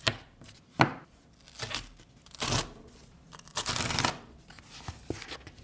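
Cardboard Apple Card folder being handled and opened: two sharp taps, then several rustling scrapes and tearing of card and paper as the flaps are pulled apart.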